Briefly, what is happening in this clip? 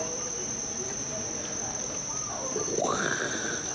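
Steady high, thin chirring of insects, with faint knife-and-fruit handling sounds as a mango is cut around its seed and split into two halves.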